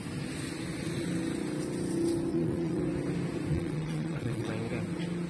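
A steady low motor hum, like an engine or machine running nearby, with a few small clicks near the start.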